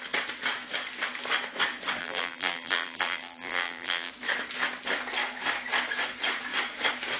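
Pepper mill grinding black peppercorns: quick, even crunching clicks, about six a second, that stop near the end.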